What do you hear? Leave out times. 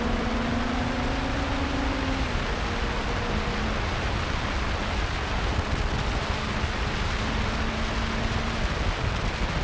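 Lotus car at full pace on a race track, heard from on board.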